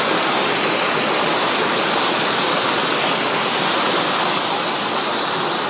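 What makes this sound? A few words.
stream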